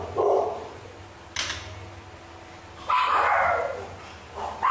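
A dog barking: a few short barks, the longest about three seconds in, with a sharp click between them.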